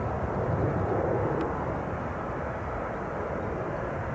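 Airbus A320-232's twin IAE V2500 turbofan engines heard from the ground as the jet climbs out after takeoff: a steady, broad jet rumble that slowly fades as the aircraft draws away.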